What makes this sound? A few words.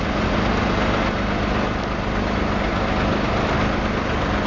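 horn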